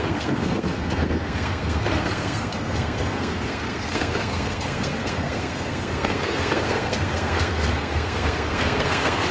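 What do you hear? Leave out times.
Steel wheels of double-stack container well cars rolling past on a CN intermodal train, a steady rumble and rattle with clicking over the rails.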